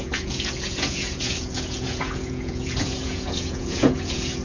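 Water spraying from a handheld shower head, hissing steadily as it rinses the floor of a small toilet compartment, with a steady low hum beneath.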